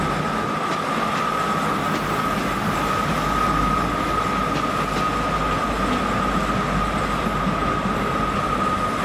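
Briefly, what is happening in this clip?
Passenger train running at a station platform.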